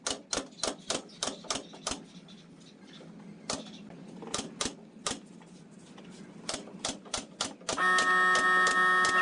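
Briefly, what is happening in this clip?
Pneumatic nail gun firing nails into pallet wood.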